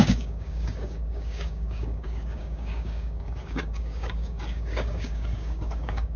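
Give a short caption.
Cardboard delivery box being opened by hand: packing tape torn off and the cardboard flaps scraping and rubbing, in a few short loud bursts.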